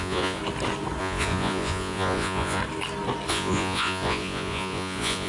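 Eating by hand: chewing and wet mouth smacks from people eating fish curry and rice, with many short clicks scattered throughout.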